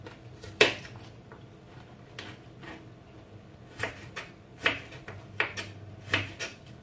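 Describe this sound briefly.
Kitchen knife slicing a cucumber on a plastic cutting board.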